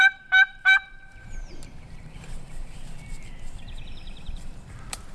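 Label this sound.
turkey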